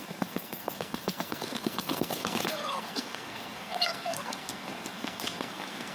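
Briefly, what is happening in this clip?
Footsteps of a hiker on a dirt forest trail, a run of soft irregular taps and crunches.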